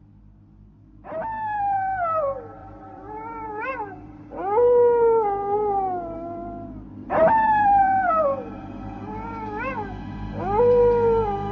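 Four drawn-out, animal-like yowls, each gliding down in pitch, with short rising yelps between them. The second pair repeats the first about six seconds later, over a low steady hum.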